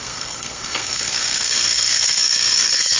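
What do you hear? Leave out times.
Small Mabuchi three-pole slot-car motor driving a snap-together Delrin gearbox in an HO-scale model locomotive chassis, running on bench power.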